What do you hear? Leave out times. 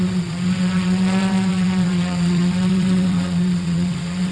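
ArduCopter quadcopter's four electric motors and propellers buzzing loudly and close up, the pitch shifting up and down as the motors change speed to hold and steer the craft.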